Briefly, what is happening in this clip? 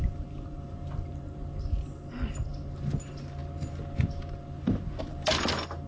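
Fishing from a small aluminium jon boat: a steady low hum runs under everything, with two longer rushing hisses and scattered clicks and knocks of rod, reel and boat.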